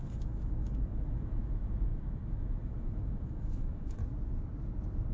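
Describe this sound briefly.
Steady low rumble of a car driving on city streets, road and engine noise, with scattered short clicks and knocks over it.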